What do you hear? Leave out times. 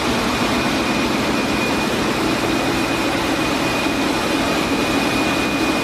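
Wärtsilä 8L50DF eight-cylinder inline four-stroke dual-fuel marine engine running at steady speed in a ship's engine room: a loud, continuous machine noise with a thin high whine on top.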